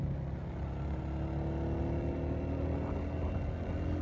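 Motorcycle engine running steadily while riding at road speed, under a heavy rush of wind and road noise, the engine note edging slightly higher partway through.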